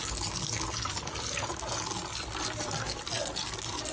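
Water pouring in a steady thin stream onto moist soil substrate in a glass vivarium: a heavy soaking of the bioactive soil until water pools on the surface.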